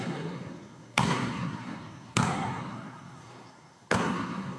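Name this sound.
basketball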